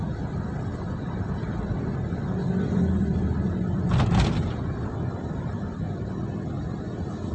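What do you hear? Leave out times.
Road and engine noise heard inside a car cruising on a highway: a steady low drone of engine and tyres.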